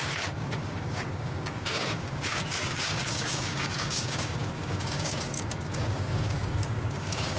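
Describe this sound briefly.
Sandpaper being handled and pressed flat on a table.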